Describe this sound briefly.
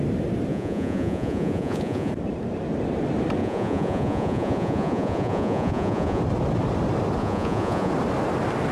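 Ocean surf breaking and washing up a sandy beach, with wind on the microphone.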